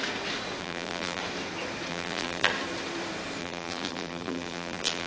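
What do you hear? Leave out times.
Room noise of a full courtroom.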